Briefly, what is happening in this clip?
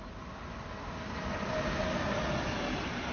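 Red double-deck Regional-Express passenger train passing close by at speed.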